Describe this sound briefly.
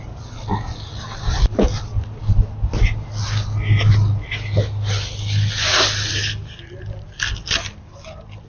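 Rustling and crackling of leafy galangal and ginger stalks being carried and set down on the grass, with scattered soft handling noises over a faint steady low hum.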